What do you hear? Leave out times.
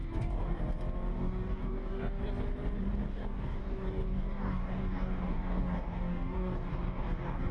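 Peugeot 106 Rallye's four-cylinder petrol engine under load, heard inside the cabin while lapping a circuit.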